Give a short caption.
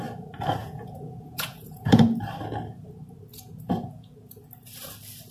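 Kitchen knife cutting on a wooden cutting board: irregular slicing strokes and knocks of the blade on the board.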